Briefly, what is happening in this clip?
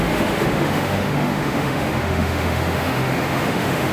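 A small boat's engine running slowly.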